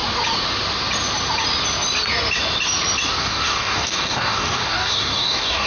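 Outdoor ambience: a steady high hiss with scattered short bird chirps, and a sharp click about four seconds in.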